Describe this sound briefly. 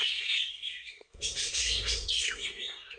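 Budgerigars chattering and chirping in bursts with short pauses between them, and a few dull knocks in between.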